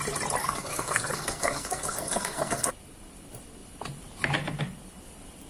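Vodka poured through a plastic funnel into a 2-litre plastic bottle of cherry syrup, a steady splashing trickle that cuts off about two and a half seconds in as the pour ends. A few light knocks follow as the funnel and bottle are handled.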